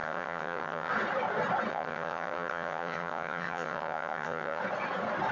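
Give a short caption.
Air-mix lottery draw machine running: a steady rush from its blower, with the balls lightly clattering against the clear plastic chamber as they are mixed before a number is drawn.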